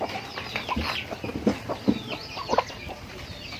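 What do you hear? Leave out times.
Backyard chickens clucking as they feed, with many short calls throughout and scattered sharp taps.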